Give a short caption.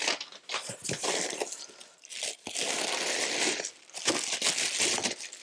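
Packaging crinkling and rustling in irregular bursts with sharp crackles as a camera box is unwrapped.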